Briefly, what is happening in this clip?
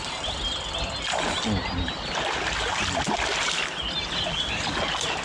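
A hooked asp splashing and thrashing at the river surface several times while it is played close to the bank, over steady birdsong.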